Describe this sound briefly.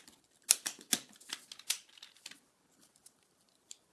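Small 3D-printed plastic jack parts clicking, snapping and rattling as they are fitted together by hand.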